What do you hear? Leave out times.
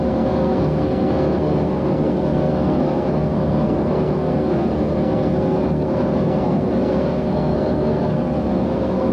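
A fireboat's engine running steadily while the boat is underway: a constant drone with a few steady tones, under the rush of water and wind past the hull.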